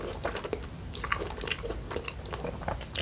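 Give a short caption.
A person biting and chewing a slice of Hawaiian pizza close to the microphone: irregular crunchy clicks and mouth sounds of eating.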